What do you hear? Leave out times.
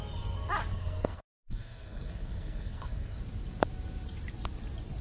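Outdoor ambience with a steady low rumble, a few faint clicks and short chirps.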